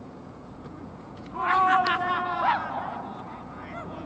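Cricket players yelling a loud appeal right after a delivery: a high shout held for about a second, then breaking off.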